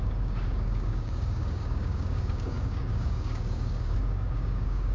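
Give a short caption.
Delivery step van's engine and road noise heard from inside the cab while driving.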